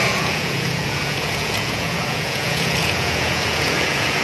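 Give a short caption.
Chicken boiling in coconut-milk broth in an aluminium pot while a ladle stirs it: a steady low rumble.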